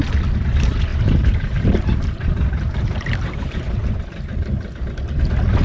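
Low, uneven rumble of wind and sea noise aboard a small fishing boat at sea.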